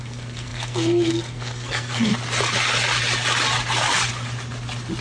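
Paper packing being rustled and torn as a package is unwrapped, faint, with a louder crackle about three and a half seconds in.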